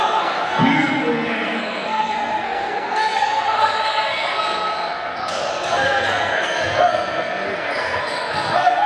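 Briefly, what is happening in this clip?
Live sound of an indoor basketball game: a basketball bouncing on the court amid players and spectators calling out, echoing in a large gym.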